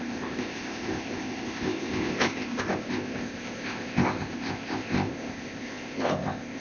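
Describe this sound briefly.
Hitachi Zaxis 210F hydraulic excavator running steadily under load as its bucket digs and scrapes soil, with irregular clanks and knocks from the bucket and boom linkage.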